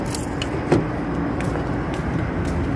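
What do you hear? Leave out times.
Steady noise of road traffic.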